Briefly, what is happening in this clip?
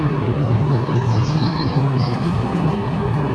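Trains rolling slowly past on the tracks: a steady low rumble.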